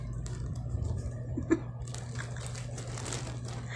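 Plastic courier pouch crinkling and crackling as it is handled and opened.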